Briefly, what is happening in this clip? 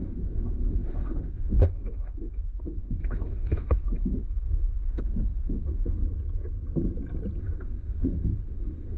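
Water splashing and sloshing around a small fishing boat, with scattered knocks and a faint steady hum under a constant low rumble.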